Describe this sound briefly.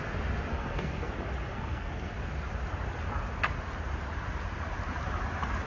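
Street traffic.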